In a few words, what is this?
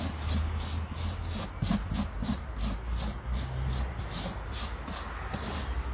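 hands mixing soil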